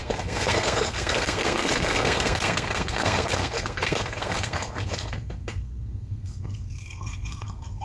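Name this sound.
chip bag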